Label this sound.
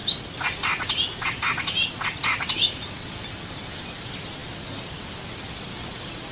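animal calls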